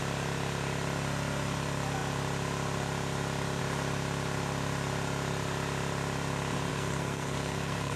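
A steady motor-like drone at a fixed pitch and an even level, with no change in speed.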